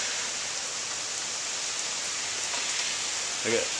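Steady, even hiss of rain falling in a thunderstorm, with no thunder heard.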